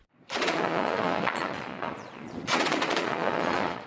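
Gunfire: two long stretches of heavy firing, the first starting about half a second in and fading, the second starting sharply about two and a half seconds in.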